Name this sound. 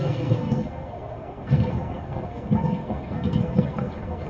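bathtub drain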